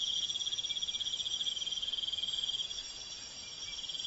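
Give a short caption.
Insect chorus: several layers of steady, high-pitched trilling.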